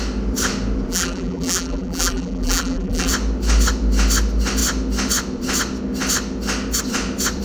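Cold welding machine's pulsed tungsten arc zapping in short, sharp, evenly spaced pulses, about three a second, as it lays weld spots on a small steel gear. The pulses stop about seven and a half seconds in. A steady electrical hum runs underneath.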